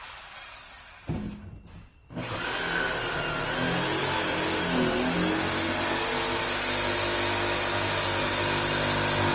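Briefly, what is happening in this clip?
Corded electric jigsaw cutting into the top of a barrel.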